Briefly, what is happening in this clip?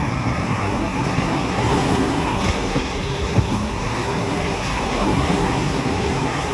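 Steady wash of sea waves on the shore, swelling and easing slowly, with wind on the microphone.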